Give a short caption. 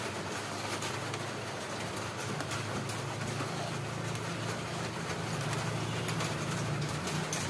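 Thick kalamay mixture of coconut milk and sugar bubbling at a boil in a wide pan over a gas burner, with a steady hiss and low hum, and a metal ladle stirring and scraping at times.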